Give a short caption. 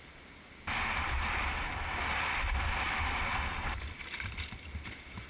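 Wind rushing over a helmet camera's microphone with deep rumbling thuds as a mountain bike rolls fast down a dirt trail.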